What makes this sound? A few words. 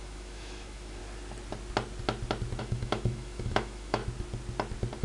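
computer mouse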